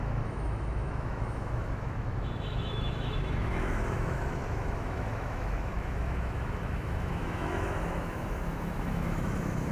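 Steady city traffic and road noise with a deep rumble, heard from a vehicle on the move. A rising whine begins near the end.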